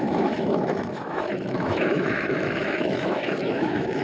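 Skateboard wheels rolling over rough asphalt: a steady, loud rumble, a little brighter for a second or so midway.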